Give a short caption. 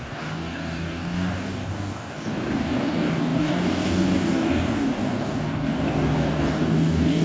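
Road traffic at an intersection.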